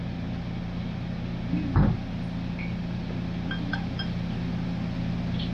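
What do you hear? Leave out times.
Steady low hum of a small room's background.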